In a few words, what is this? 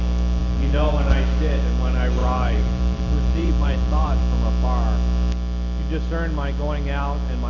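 mains hum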